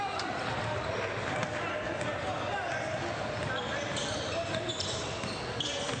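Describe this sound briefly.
A live basketball game in a gym: the ball dribbling on the court with repeated knocks, under the voices of players and spectators.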